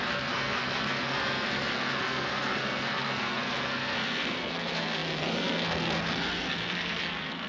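Engine of a Chieftain bridge-layer tank, a Leyland L60 multi-fuel engine, running steadily. Its low note shifts a little about halfway through.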